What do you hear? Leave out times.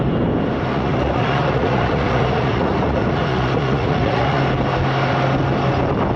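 Airbus A320 jet engines running steadily as the airliner rolls along the runway: an even rumble with a steady low hum underneath.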